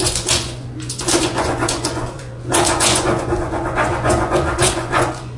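Hands rubbing an Iron Orchid Designs transfer through its plastic backing sheet to press it onto a board: a run of quick rubbing strokes that grows louder about halfway through.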